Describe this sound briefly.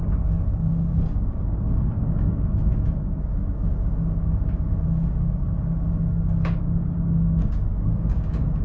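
Twin diesel engines of a twin-screw motor yacht running steadily at low speed while manoeuvring out of a dock.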